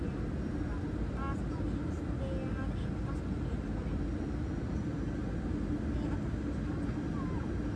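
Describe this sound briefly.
Airbus A320 cabin noise from a window seat beside the wing: the steady rumble of the engines and rushing air during the approach to landing, with a low hum running under it.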